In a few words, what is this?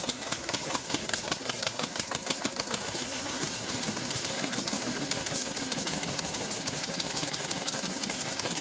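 diesel engine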